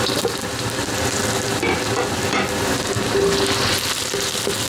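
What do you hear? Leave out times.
Minced garlic, shallots and sliced chillies sizzling in hot oil in a steel wok, stirred with a spatula that clicks and scrapes against the pan, with short ringing tones now and then.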